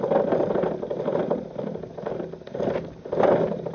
Ile percée, a piezo on a mast with wind, Zoom H6
Moëlan-sur-Mer, France